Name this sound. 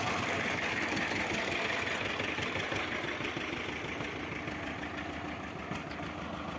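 tractor engine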